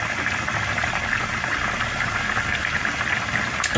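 Curry gravy bubbling and simmering in a pan, a steady crackling bubble. A single sharp click comes just before the end.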